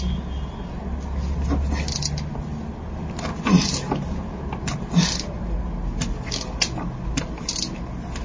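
Scattered metallic clicks and knocks of tools working on a tight engine oil filter as it is forced loose, with two louder knocks about three and a half and five seconds in.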